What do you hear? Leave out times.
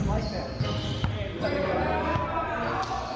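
Basketball being dribbled on a hardwood gym floor, bouncing repeatedly, with a voice running over it throughout.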